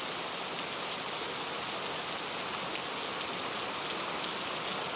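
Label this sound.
rain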